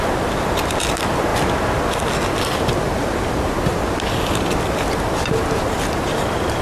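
Tip of a Fallkniven A1 knife being twisted into a wooden board to drill a hole: faint, irregular scrapes and clicks of steel grinding into wood over a low steady hiss.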